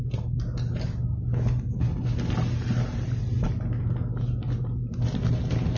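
Plastic wrapping and packing tape on a shipping parcel crinkling and rustling irregularly as hands handle it, with a couple of sharp taps in the middle and a steady low hum underneath.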